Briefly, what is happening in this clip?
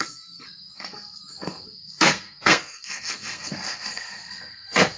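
A large knife chopping through plucked poultry onto a wooden cutting board.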